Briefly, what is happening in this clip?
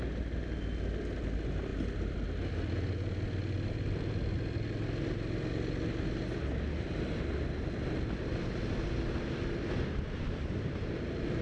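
Honda NC750X's parallel-twin engine pulling at speed on a loose sand and gravel track, mixed with heavy wind rush on the camera microphone.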